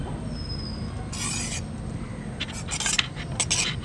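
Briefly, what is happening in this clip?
A serving spoon scraping and clinking against a cooking pot as cooked rice is scooped out and dropped onto a banana leaf.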